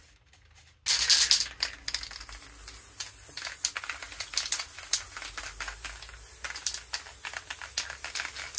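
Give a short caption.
Paper flyer being folded and crinkled by hand, faintly.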